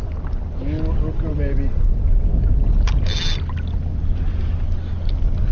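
Steady low rumble of wind and water on the microphone of a kayak at sea, with a short hiss about three seconds in.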